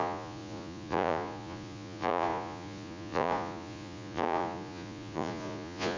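Heavy, evenly spaced thuds on a hollow wooden stage floor, about one a second and each ringing briefly in the hall, then a few lighter knocks near the end, over a steady low hum.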